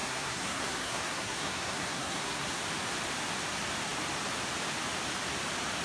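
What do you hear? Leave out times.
Large multi-tiered waterfall pouring over rock ledges: a steady, dense rush of white water.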